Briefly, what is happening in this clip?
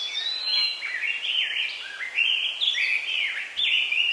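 Wild birds calling and chirping, short high whistled notes and hooked phrases overlapping.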